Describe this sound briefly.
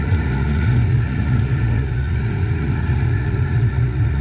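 Side-by-side utility vehicle's engine running steadily under load as it drives through swamp water and mud, with water spraying up around it.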